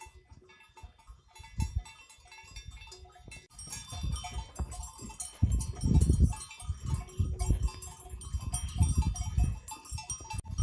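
Bells on a large moving flock of sheep, clinking and tinkling in a constant jumble. Bursts of low rumble come in from about five and a half seconds in and again near the end.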